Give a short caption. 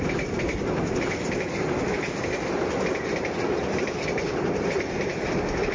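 Passenger train coaches rolling across a steel truss railway bridge.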